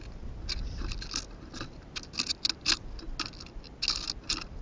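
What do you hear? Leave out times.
Birds feeding at a snow-covered birdbath.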